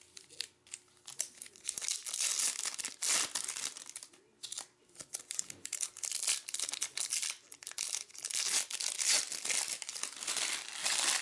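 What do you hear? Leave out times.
Foil wrappers of Bowman Chrome trading card packs being torn open and crumpled by hand, pack after pack, in repeated bursts of crinkling with short pauses between.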